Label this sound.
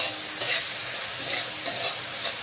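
stir-frying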